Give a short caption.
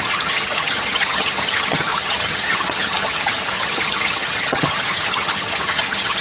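Small mountain stream spilling over a low stone ledge onto rocks: a steady trickling splash with scattered, irregular plinks of single drops.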